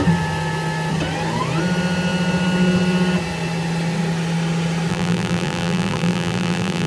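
DaVinci 1.0 3D printer's stepper motors whining as the print head moves through its extruder-cleaning routine. The pitch steps between several steady tones, with a rising whine about one and a half seconds in. From about three and a half seconds in it settles to a steadier hum.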